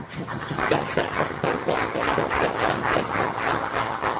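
Congregation applauding, many hands clapping together.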